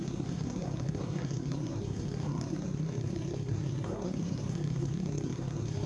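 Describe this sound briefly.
Motorcycle engine of a passenger tricycle (motorcycle with sidecar) running steadily while riding, with the sidecar body rattling.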